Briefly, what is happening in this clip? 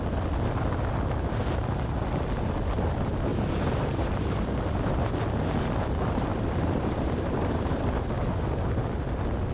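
Wind blowing hard on the microphone of a car-mounted camera, with road and tyre noise from a car at highway speed.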